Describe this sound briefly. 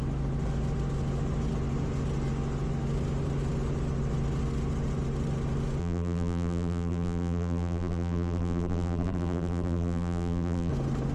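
Helicopter engine and rotor noise: a steady, loud drone with a few held tones over a low rumble.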